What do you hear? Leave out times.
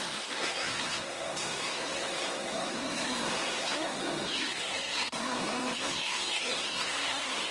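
Thickness planer running with a board feeding through it.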